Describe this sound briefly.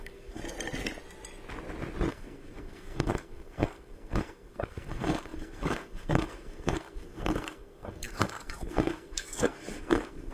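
Matcha-flavoured crushed ice being bitten and chewed close to a clip-on microphone.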